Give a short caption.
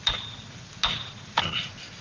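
Hammer striking a chisel, about nine sharp blows at an uneven pace, several leaving a short metallic ring.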